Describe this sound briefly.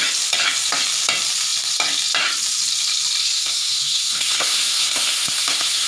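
Chopped garlic and onion sizzling loudly as they are sautéed in hot oil in a wok, with the clicks and scrapes of a utensil stirring them.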